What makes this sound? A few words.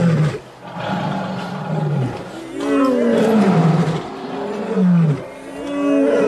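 lion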